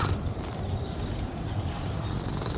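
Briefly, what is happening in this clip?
Domestic cat purring steadily up close while being stroked.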